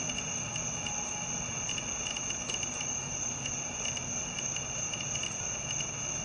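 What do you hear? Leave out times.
Steady, high-pitched chorus of crickets, several trills at different pitches going on without a break.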